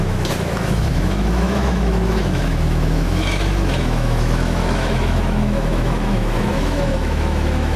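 Winery grape press machinery running, a steady low mechanical hum with a tone that slowly rises and falls.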